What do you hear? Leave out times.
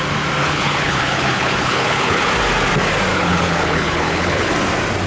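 Jeep Wrangler engine pulling under load up a dirt hill track, with tyre and gravel noise.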